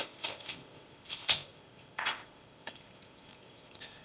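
A few small, sharp clicks and taps, the loudest about one and a half seconds in: an E3D hot end and its plastic mount being handled as the hot end is worked free of the mount.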